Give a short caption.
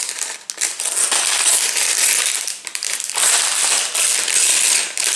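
Clear plastic LEGO parts bags crinkling and rustling as they are handled and lifted, with the loose plastic pieces clicking inside. It comes in several bursts with short lulls between.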